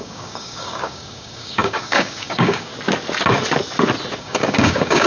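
A basketball bouncing on an asphalt driveway as it is dribbled in a run of sharp, irregular bounces, starting about one and a half seconds in.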